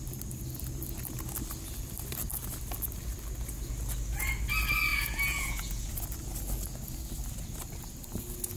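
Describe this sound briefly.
Soft rustling and scattered faint clicks from a doe rabbit and her newborn kits squirming and suckling on a mat and being handled, over a low rumble.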